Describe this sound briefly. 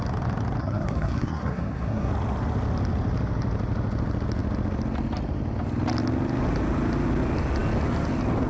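Motorcycle engines running as a group of motorcycles pulls away and rides off, with wind buffeting the microphone.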